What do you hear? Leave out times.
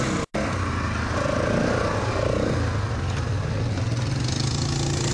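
ATV engine running steadily under way on a dirt trail, heard close up from the riding quad itself.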